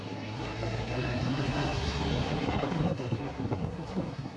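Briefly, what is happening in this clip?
Dense road traffic heard from a moving motorbike: truck, car and motorbike engines running close by, over steady road and wind noise.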